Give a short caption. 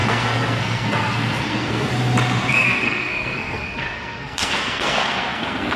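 Ice hockey play: skates scraping on the ice.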